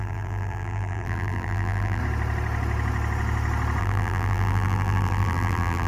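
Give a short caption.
Ford 4000 SU tractor engine running steadily under load while pulling a fertilizer spreader. It fades as the tractor moves off.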